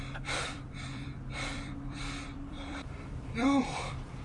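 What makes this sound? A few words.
gasp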